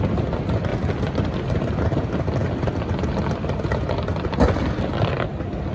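Fireworks display going off: a dense, continuous crackling and booming from many shells at once, with one sharper bang about four and a half seconds in.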